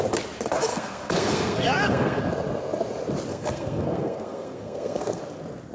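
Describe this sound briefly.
Skateboard wheels rolling over wooden ramps, broken by several sharp clacks of board pops and landings.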